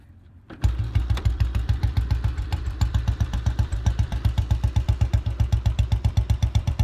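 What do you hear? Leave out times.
A Royal Enfield Bullet Standard 350's single-cylinder four-stroke engine is kick-started with a few kicks.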